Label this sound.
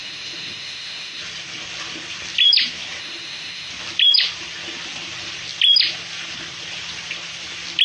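songbird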